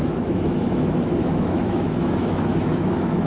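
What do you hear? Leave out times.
High-performance powerboat engines running at speed as the boats pass, a steady loud drone.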